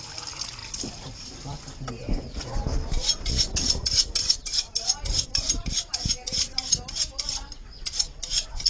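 A kitchen knife being sharpened, its steel blade drawn quickly against another blade in short rasping strokes, about four a second, starting about two and a half seconds in. Before the strokes begin, water runs from the sink tap.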